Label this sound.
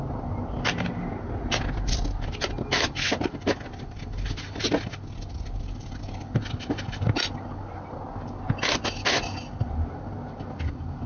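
cutting board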